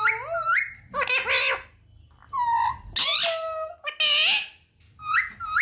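A baby rose-ringed parakeet calling: short rising whistles alternate with harsh squawks in quick succession, with brief pauses between them.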